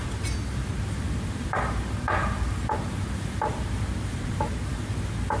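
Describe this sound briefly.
Kitchen knife chopping on a cutting board.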